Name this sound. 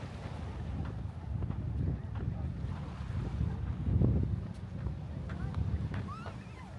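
wind and surf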